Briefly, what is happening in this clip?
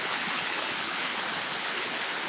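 Mountain stream rushing over small rocky cascades.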